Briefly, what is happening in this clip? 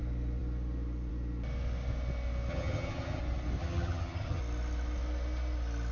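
John Deere 1025R compact tractor's three-cylinder diesel engine running steadily.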